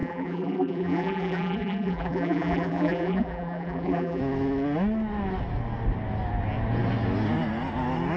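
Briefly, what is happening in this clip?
85cc two-stroke motocross bike engine, heard from on board, revving up and dropping off again and again as the rider accelerates, shifts and backs off through the turns.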